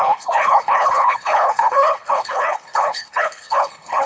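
A pack of beagles baying together on a rabbit's scent, several hounds' cries overlapping in a continuous chorus that thins to more separate cries near the end.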